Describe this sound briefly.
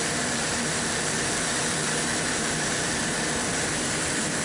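Single-stage plastic recycling and granulation line running: a loud, steady machine drone with a constant low hum and a fainter high tone, unchanging throughout.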